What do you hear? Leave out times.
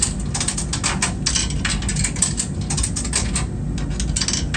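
Coins being fed into a BevMax 5800 vending machine's coin slot: a rapid, irregular run of small metallic clicks and clatters as they drop through the coin mechanism.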